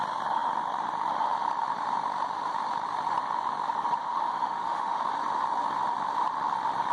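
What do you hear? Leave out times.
Homemade compressed-air oil burner, fed through a 1 mm MIG-tip nozzle, firing for the first time.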